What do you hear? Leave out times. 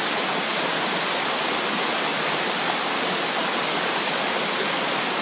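Steady rushing of a rocky mountain stream, water cascading over boulders.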